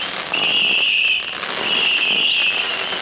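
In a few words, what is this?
fireworks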